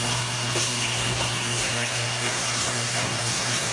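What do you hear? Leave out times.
Cask Brewing Systems ACS X2 automated canning line running: aluminium cans clatter and clink along the conveyor through the filler and seamer over a steady machine hum and hiss.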